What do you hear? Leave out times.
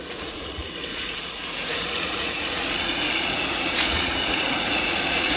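Irrigation water pump running steadily, a mechanical hum that grows gradually louder.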